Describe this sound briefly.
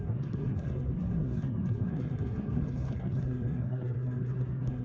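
Car engine running steadily with tyre and road noise, heard from inside the cabin while driving.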